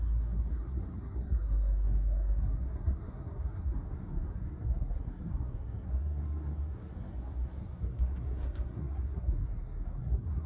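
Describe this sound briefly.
Road and engine noise heard from inside a moving car: a heavy low rumble that swells and dips, with a faint engine note rising and falling several times.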